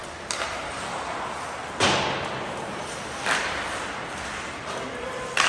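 Ice hockey play: four sharp knocks of sticks and puck against each other and the boards. The loudest comes about two seconds in, over the steady din of the rink.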